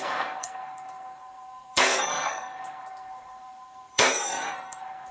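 Astra Cub .22 Short semi-automatic pocket pistol firing three single shots about two seconds apart, each a sharp crack followed by a ringing tail that dies away.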